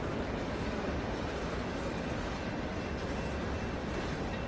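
Empty covered hopper cars of a freight train rolling past, their steel wheels running on the rails in a steady, even noise.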